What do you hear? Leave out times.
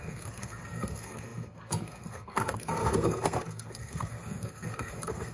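Hand-cranked food mill turning, its blade scraping over the metal sieve as it squishes soft cooked apples through, with irregular scrapes and clicks.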